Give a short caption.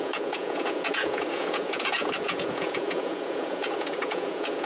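Steady low hum with scattered clicks, small knocks and mouth sounds, from grapes being eaten and a glass of milk handled on a wooden table.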